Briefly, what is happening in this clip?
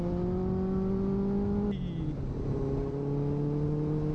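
Benelli TNT 600i's inline-four engine under way, heard from the rider's seat.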